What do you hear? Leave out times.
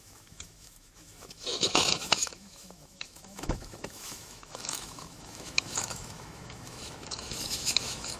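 Small metal tools and fittings clinking, jangling and scraping in irregular clusters of sharp clicks during hand work on a diesel heater install.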